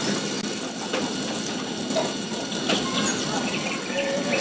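Fish curry simmering in a pan: faint bubbling with a few small, soft pops.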